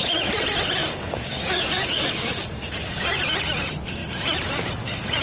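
Baitcasting reel being cranked in short bursts, reeling in a small hooked bass.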